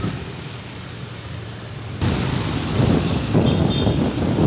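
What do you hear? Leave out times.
Vehicle engine idling steadily while stopped.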